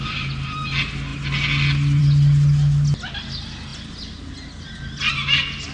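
Sulphur-crested cockatoos screeching: three harsh calls, near the start, about one and a half seconds in, and a little after five seconds. Under the first half runs a low steady hum that stops abruptly about three seconds in.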